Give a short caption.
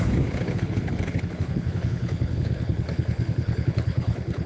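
A motorcycle engine running under way, its pitch rising and falling a little with the throttle, over a steady rush of wind and road noise. A few sharp knocks come through at intervals.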